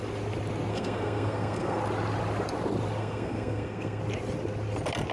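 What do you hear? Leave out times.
Wind on the microphone over a steady low hum.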